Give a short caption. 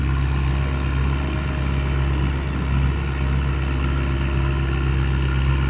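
An engine running steadily at idle.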